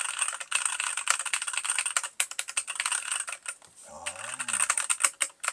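Fast, continuous typing on a mechanical keyboard tuned for quiet: foam-dampened case, masking-tape mod, switches lubed with Super Lube and O-rings under the keycaps. The keystrokes pause briefly about three and a half seconds in, then resume.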